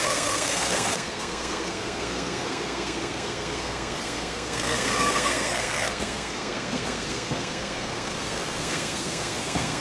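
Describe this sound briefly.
Steady mechanical noise of a case-packing line running.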